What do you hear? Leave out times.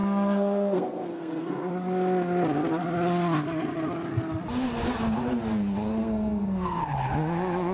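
Rally cars' turbocharged four-cylinder engines at high revs as they drive through the stage, the pitch jumping down and back up with each gear change, with a few sharp cracks.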